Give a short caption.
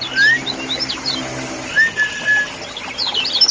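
Kecial kuning (yellow white-eye) birds chattering busily.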